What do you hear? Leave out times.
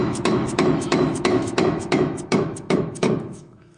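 Hammer tapping on a 4-inch PVC drain-waste-vent pipe to drive it into place.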